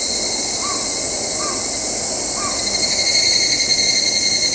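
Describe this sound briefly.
Higurashi (evening cicadas, Tanna japonensis) calling over a steady high-pitched insect chorus.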